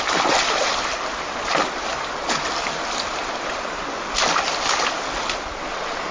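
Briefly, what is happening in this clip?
Water splashing as a person wades waist-deep through a flowing river and sweeps a stick through it, over the steady rush of the current. Several sharper splashes stand out.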